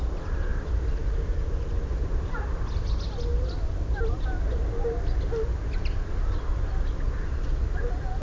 horses and hounds ... don't know if this was fox hunting ... banned ... trail hunting ... drag hunting ..? opportunistic recording using a parabolic ... bird calls ... golden plover ... buzzard ... carrion crow ... red-legged partridge ... meadow pipit ... it has been mentioned that it also might be 'cubbing' ... integrating young dogs into the pack ...
Yorkshire and the Humber, England, UK